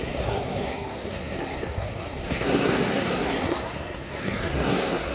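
Small waves washing in over sand at the shoreline, swelling about two and a half seconds in and again near the end, with a low rumble of wind on the phone's microphone.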